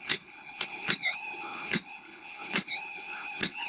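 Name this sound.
hammer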